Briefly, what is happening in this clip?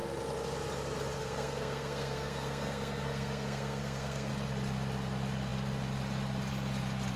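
Bobcat compact track loader's diesel engine running under load while its hydraulic rotary brush cutter spins, shredding tall grass and weeds.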